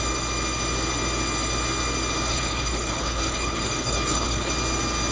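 Haas TL-1 CNC lathe running with its spindle turning, a steady high-pitched whine over a low hum.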